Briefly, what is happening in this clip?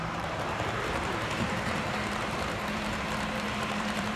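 Model passenger train rolling past on the layout track.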